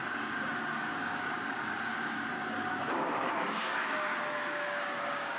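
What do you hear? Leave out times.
SHARP EC-KP7F stick vacuum running with a steady motor whine and rush of air while a thin cloth dress is sucked against its nozzle.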